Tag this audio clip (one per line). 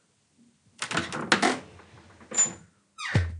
doors
squeaky
close
closing
wooden
open
gate
opening
door